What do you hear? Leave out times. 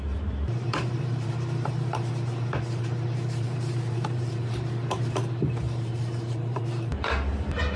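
Kitchen handling sounds.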